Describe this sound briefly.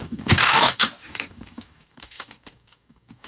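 Packaging being handled while a pair of sneakers is packed.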